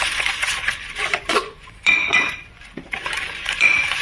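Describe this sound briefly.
Wire whisk beating a thick yogurt-and-flour mixture in a mixing bowl. A few separate knocks and scrapes come first.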